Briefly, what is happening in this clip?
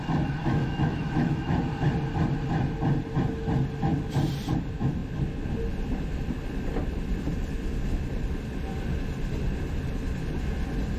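Virginia & Truckee No. 25, a 4-4-0 steam locomotive, running.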